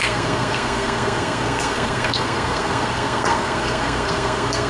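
Mouth sounds of eating rotisserie chicken: wet chewing with a handful of short lip smacks, the sharpest about three and a half seconds in.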